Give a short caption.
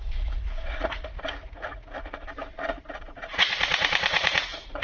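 Airsoft electric gun firing on full auto in a series of rapid bursts.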